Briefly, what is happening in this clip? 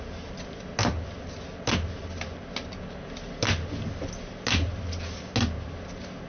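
Rigid plastic top loaders (trading-card holders) clacking against each other as they are moved one at a time through a stack.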